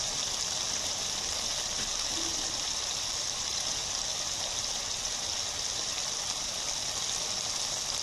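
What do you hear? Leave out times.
Minced pork and tomato chili sauce (nam prik ong) simmering and sizzling in a wok, a steady bubbling hiss.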